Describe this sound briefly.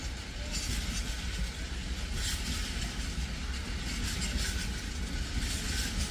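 A train moving along the track.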